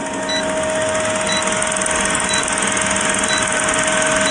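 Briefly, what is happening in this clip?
Vintage film-countdown intro effect: a steady projector-like rattle with film crackle and hiss over a faint hum.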